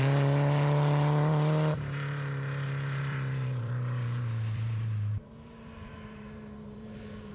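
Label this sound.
race car engine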